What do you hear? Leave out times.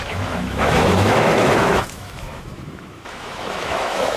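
Mitsubishi Pajero 4 revving and spinning its wheels on a loose-stone climb.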